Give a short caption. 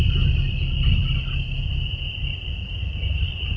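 A steady, high insect-like trill runs without a break over a continuous low rumble.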